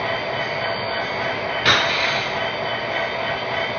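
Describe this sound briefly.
Model freight train cars rolling along the track, a steady rolling rumble with a faint hum.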